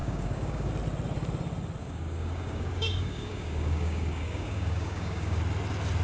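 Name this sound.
engine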